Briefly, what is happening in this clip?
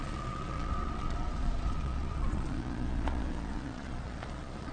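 BMW 525i wagon's 2.5-litre straight-six running at low speed as the car rolls away.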